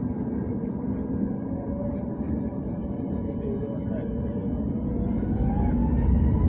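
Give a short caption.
Jet airliner engines and airframe heard from inside the cabin as the plane accelerates down the runway for take-off. The steady noise grows louder.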